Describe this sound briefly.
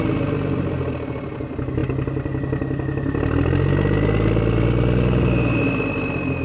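An engine running steadily with a faint high whine.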